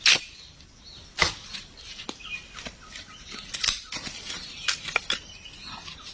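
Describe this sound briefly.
Hatchet chopping small pieces of wood on a log.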